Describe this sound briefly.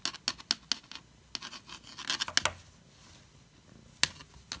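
A Sharpie marker batted about by a cat on a laminate floor: scattered sharp clicks and taps as it knocks and rolls on the boards, with a few short stretches of scratching.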